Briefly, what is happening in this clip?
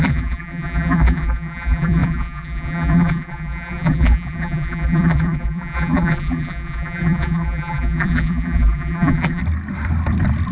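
Onboard sound of a racing double scull being rowed hard.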